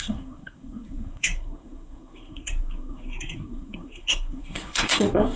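Scalpel blade shaving a small piece of wood held in the fingers: short scraping clicks, irregularly spaced about a second apart, with the loudest strokes about five seconds in.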